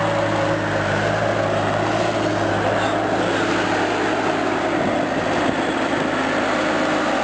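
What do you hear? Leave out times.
Compact loader's engine running steadily as it carries a balled-and-burlapped spruce on its forks.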